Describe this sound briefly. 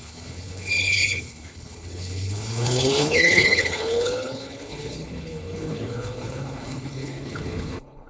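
VW Polo 1.4 engine with its exhaust clamp disconnected, giving a loud, open exhaust note. It idles.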